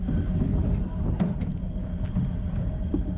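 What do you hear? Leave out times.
Steady low hum of a fishing boat's diesel engine running, with voices faintly in the background.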